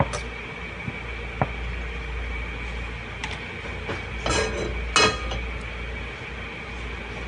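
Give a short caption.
Kitchenware being handled: a few light clicks and knocks.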